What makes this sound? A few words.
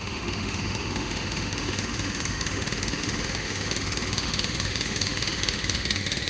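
boat engine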